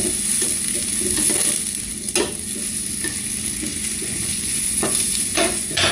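Sliced onion and green onions sizzling in butter in a frying pan, stirred and turned with a spatula. A few sharp knocks come in the second half.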